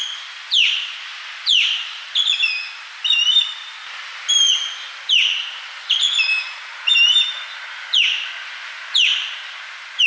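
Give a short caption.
Osprey calling.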